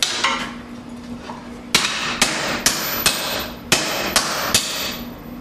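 Hand hammer striking red-hot leaf-spring steel on an anvil. Two lighter blows come first, then a run of four sharp, ringing strikes about half a second apart, a short pause, and three more.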